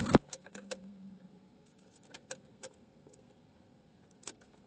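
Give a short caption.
Workshop handling sounds.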